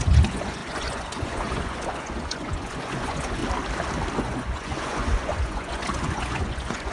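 Outdoor waterside ambience: small waves lapping against a moored sailboat's hull, with wind rumbling on the microphone in a gust just after the start.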